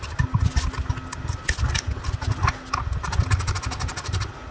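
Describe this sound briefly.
Irregular small metallic clicks, clinks and scrapes of hand tools working the five 10 mm bolts out of the intake piston cover on a BMW E46 VANOS unit, with quick runs of clicks here and there.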